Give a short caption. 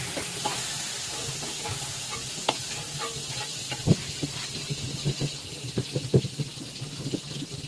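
Food frying in a wok.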